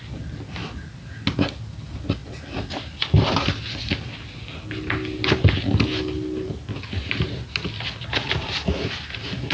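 Thin paper rustling and being creased by hand during folding, with scattered soft clicks and two louder knocks against the table, about three and a half and nearly five and a half seconds in.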